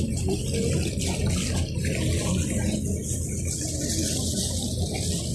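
Steady rush of sea water along the hull of a motor ship under way, over a low continuous rumble.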